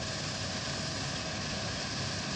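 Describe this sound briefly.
Fortschritt E 514 combine harvester running while it threshes grain: a steady diesel engine and machinery hum with several held tones.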